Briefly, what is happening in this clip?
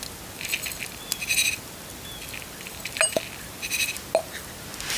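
A small stainless steel tin and a stainless steel cup clink together as dry grounds are tipped and tapped from the tin into the cup. Rattling metallic clinks come in clusters.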